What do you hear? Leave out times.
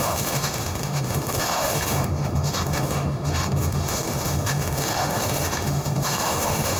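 Dry sand-cement blocks crumbling in bare hands: gritty crunching and crackling as chunks break apart, with loose grit and powder pouring and being raked across a powdery floor.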